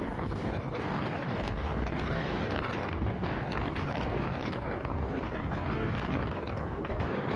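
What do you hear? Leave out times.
Steady wind rush buffeting the microphone over the running noise of a passenger train at speed, heard from the side of the moving coach.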